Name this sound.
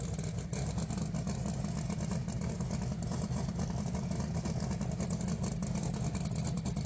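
race car engine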